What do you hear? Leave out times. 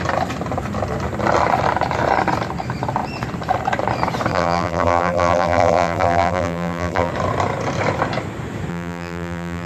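Hard wheels of a small ride-on toy tractor rolling and rattling over a rough concrete floor.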